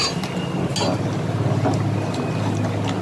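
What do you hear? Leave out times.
Steel perforated ladle clinking and scraping against a stainless steel pot while a thin tamarind gravy is stirred. It comes as scattered knocks, about seven in all.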